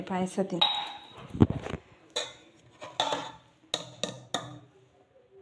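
Stainless steel tumblers and pots clinking and knocking against each other and the counter as they are handled: one loud ringing clink, then a series of sharp knocks and clicks. A voice is heard briefly at the start.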